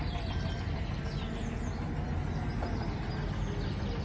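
Caterpillar wheel loader fitted with forklift forks driving, its diesel engine running with a steady low rumble, with a few faint short high chirps above it.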